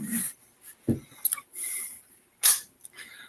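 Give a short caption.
Close handling noises: a few sharp, isolated clicks and soft rustles.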